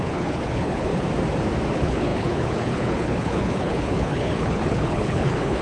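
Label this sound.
river rapids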